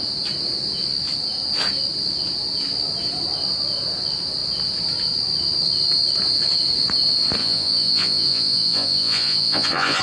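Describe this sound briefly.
A cricket's steady high trill.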